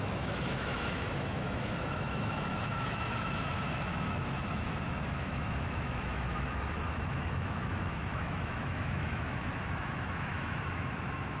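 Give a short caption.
Airbus A320's twin IAE V2500 turbofan engines on final approach and landing.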